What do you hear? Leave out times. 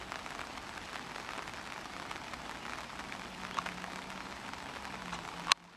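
Steady hiss of light rain falling.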